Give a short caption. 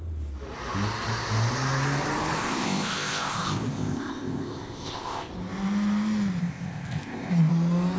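Competition cars' engines revving hard on a tight course.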